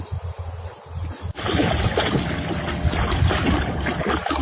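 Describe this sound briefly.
Water sloshing and splashing as a husky and a German Shepherd–Malinois cross wade through shallow lake water, a steady run of small splashes.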